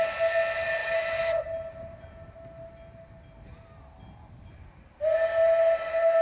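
Steam locomotive's whistle blown twice from the approaching train: a long steady blast of about two seconds, then after a pause of about three and a half seconds a second, shorter blast.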